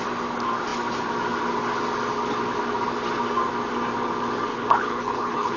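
Aquarium filter running: a steady hum with water bubbling and trickling. A single sharp click a little before five seconds in.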